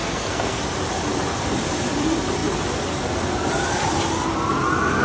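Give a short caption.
Tunnel car wash machinery running: spinning cloth wrap-around brushes scrubbing a car on the conveyor, with water spray, as a loud steady wash of noise.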